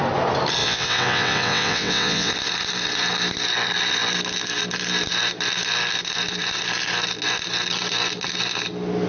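Stick (arc) welding: the electrode's arc crackling steadily as a socket is welded onto a small engine's crankshaft. It starts about half a second in and cuts off shortly before the end, over a steady low hum.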